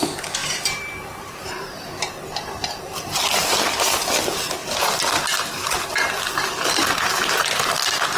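A plastic protective film over a press brake's bottom die, crinkling and rustling as it is handled and repositioned, dense from about three seconds in, with a few light clinks of a sheet-metal part being handled.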